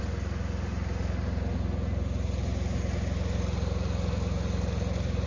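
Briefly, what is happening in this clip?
A heavy truck's diesel engine idling steadily.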